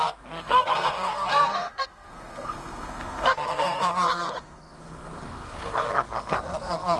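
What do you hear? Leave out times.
Domestic geese honking in several bouts, many short overlapping calls at once, with quieter gaps between.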